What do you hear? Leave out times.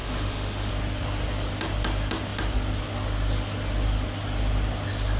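Steady low hum with about ten light, scattered clicks at irregular intervals, from a hand working the push button of an LED strobe flash controller on a table.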